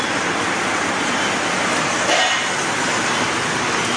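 Steady hum of city traffic, with a short car horn toot about two seconds in.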